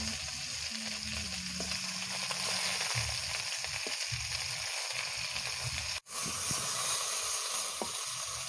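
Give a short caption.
Pieces of pointed gourd frying in hot oil in a wok.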